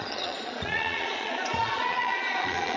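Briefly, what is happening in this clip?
Basketball being dribbled on a hardwood gym floor, a string of low thumps.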